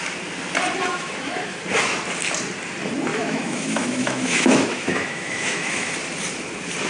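Soft rustling and handling noises as a young lamb is lifted into a wooden box and set down on straw, with one sharp knock on the wood about four seconds in.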